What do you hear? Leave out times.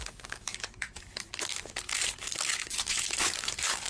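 Two light knocks.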